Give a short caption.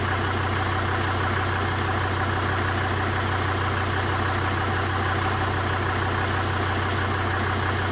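Volvo V70 D5's five-cylinder turbodiesel idling steadily, keeping the automatic gearbox pumping transmission fluid out through a hose during a fluid flush.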